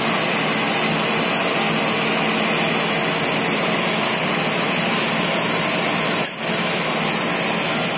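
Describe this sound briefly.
Engine of a 4.0 m³ self-loading concrete mixer running steadily as the machine manoeuvres and works its loading bucket.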